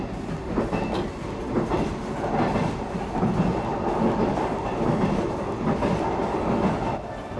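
Running noise of a JR 381-series limited express electric train heard from inside the car: a steady rumble of the wheels on the track, with a loose clickety-clack of thumps.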